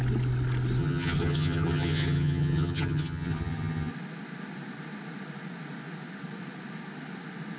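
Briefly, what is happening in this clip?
Kayak paddling: the paddle blades dip and splash with small knocks and drips over a steady low hum.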